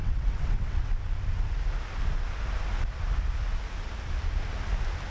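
Storm wind gusting hard and buffeting the microphone with a deep rumble, over a steady hiss of heavy rain that grows louder about two seconds in.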